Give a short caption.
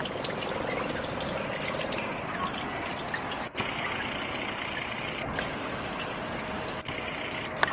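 Small pond fountain spraying and splashing back onto the water surface: a steady trickle.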